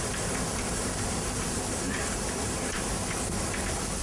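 Chalk on a blackboard: a few faint, irregular taps and ticks as it writes, the sharpest about three seconds in, over a steady low hiss of room noise.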